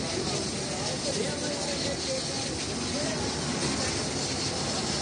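Chicken karahi sizzling in a large karahi wok over a gas flame: a steady hiss, with voices faintly underneath.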